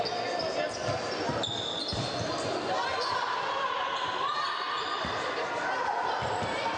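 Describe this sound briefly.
A basketball bouncing again and again on a wooden court during play, amid players' and spectators' voices calling out, echoing in a large sports hall.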